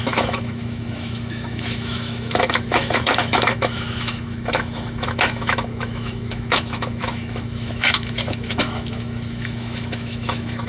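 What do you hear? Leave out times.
Metal clinks and knocks of hand tools and parts as the engine's mounting bolt is worked out and the engine lifted free.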